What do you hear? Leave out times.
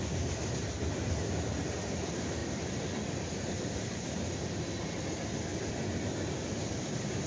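Norfolk Southern manifest freight train's hopper and tank cars rolling past: a steady rumble of steel wheels on the rails, with occasional faint clicks.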